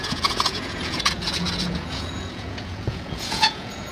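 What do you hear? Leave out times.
Flat metal blade scraping old paint and filler off a thin metal sheet: irregular scrapes and sharp clicks of blade on metal.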